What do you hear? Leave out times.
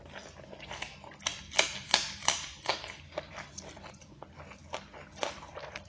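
Close-miked eating sounds of a person eating rice with egg curry by hand: wet chewing and lip smacking.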